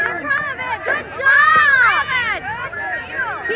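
Several high-pitched voices shouting and calling out over one another, with the loudest, long rising-and-falling shout about one and a half seconds in.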